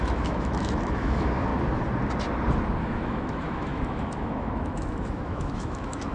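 Road traffic on a suburban street: a steady rushing tyre-and-engine noise with a low rumble that swells slightly and then eases.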